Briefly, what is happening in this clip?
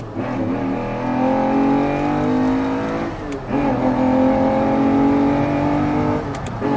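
An engine accelerating hard through the gears.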